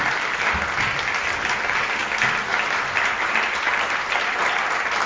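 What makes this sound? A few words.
applause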